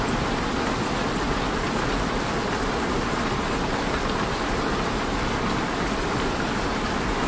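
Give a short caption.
Steady rain falling, an even hiss of many drops that holds unchanged throughout.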